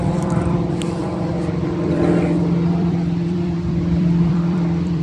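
A motor running steadily at one unchanging low pitch, a continuous engine-like hum.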